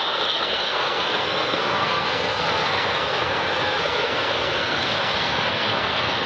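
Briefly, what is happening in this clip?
The GE turbofan engines of a Boeing 787 landing and rolling out on the runway.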